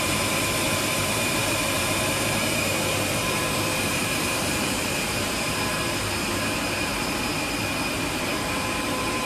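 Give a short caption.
A powered-up CNC vertical machining centre, a 1997 Bridgeport VMC 1000/22, running with a steady whir and several thin, high whining tones.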